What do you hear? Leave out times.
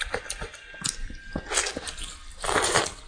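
A person chewing and biting braised pig's trotters close to the microphone: a dense run of sharp, wet clicks and crackles.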